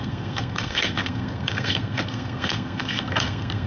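A deck of Rider-Waite tarot cards being shuffled by hand: an irregular scatter of soft card flicks and snaps, the sharpest about half a second in.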